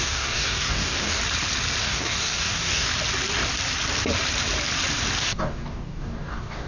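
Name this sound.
hiss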